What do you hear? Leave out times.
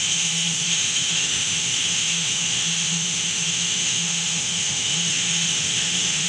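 Water jet from an IPX6 test chamber's nozzle spraying steadily inside the stainless-steel enclosure, a continuous loud hiss, with the steady low hum of the chamber's water pump underneath.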